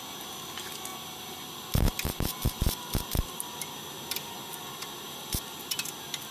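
Steel chipping hammer tapping on the freshly welded steel of an old VW bus quarter panel. About two seconds in there is a quick run of about eight sharp metal taps, then a few scattered single taps.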